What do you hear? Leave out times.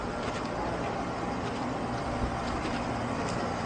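Steady low rumble and hiss of city street ambience, with faint footsteps on paving now and then.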